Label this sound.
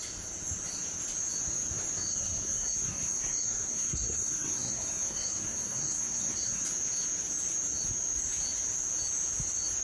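cricket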